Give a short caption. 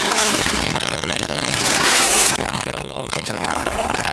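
Wind buffeting the microphone in uneven, surging gusts while hanging in a heli-sling beneath a flying helicopter, with the helicopter's engine and rotor noise running underneath.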